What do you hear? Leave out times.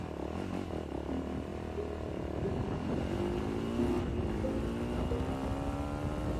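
Motorcycle engine running while being ridden, its pitch rising and falling with the throttle.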